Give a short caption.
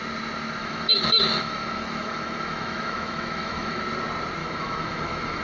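Motorcycle ride in city traffic through a cheap helmet camera's microphone.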